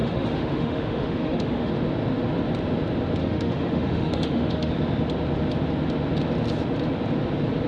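Steady engine and tyre noise of a vehicle driving at road speed, heard from inside the cab, with a few faint light clicks here and there.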